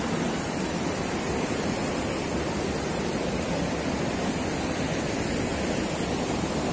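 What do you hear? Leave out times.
River water rushing steadily over rocks and small rapids.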